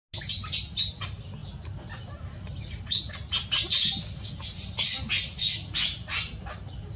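Baby macaque crying in rapid, short, high-pitched shrieks, in two runs of cries.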